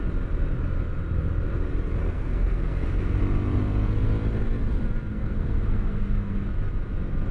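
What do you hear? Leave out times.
KTM Duke 390's single-cylinder four-stroke engine running under way. The revs climb and fall back several times as it accelerates through the gears and eases off.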